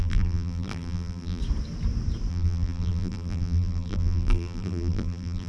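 A steady, high-pitched drone of insects, crickets or similar, from the wooded shore, over a low rumble of wind on the microphone. Scattered light clicks and faint short chirps are heard throughout.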